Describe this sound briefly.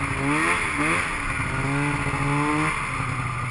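2006 Arctic Cat Crossfire 700 snowmobile's two-stroke twin engine, revving up and falling back over and over as the throttle is worked, with a steady rushing noise underneath.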